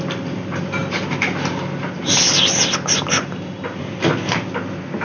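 Plastic soda bottle being handled on a table, with a few light knocks and rustles and one short hiss about two seconds in.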